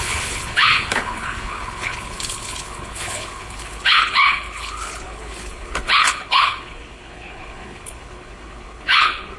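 Small dog barking in short high yaps: one bark, then two quick pairs, then a last single bark near the end. A hose spray nozzle hisses briefly at the start.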